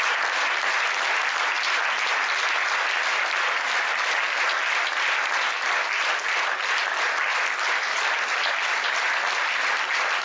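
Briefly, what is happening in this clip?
Concert audience applauding steadily.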